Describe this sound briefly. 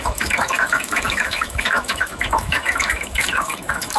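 Wet squelching and dripping as crushed tomatoes are pressed and rubbed by hand through a wooden-framed mesh sieve, juice falling into a metal basin: the pulp being strained from skins and seeds for tomato paste. Irregular short squishes throughout.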